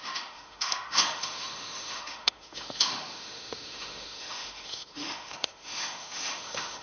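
Rustling and scraping handling noise on a satellite dish's metal mounting bracket, with leafy branches brushing close by, broken by sharp metallic clicks and knocks, the clearest about two and a half and five and a half seconds in.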